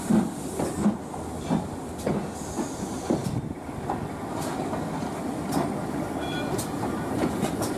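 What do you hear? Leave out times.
A Great Western Railway Castle class steam locomotive and its train run past.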